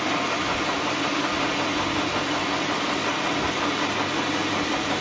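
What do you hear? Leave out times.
Band sawmill running with its blade sawing through a teak log: a steady mechanical drone with a strong hum and a hiss over it.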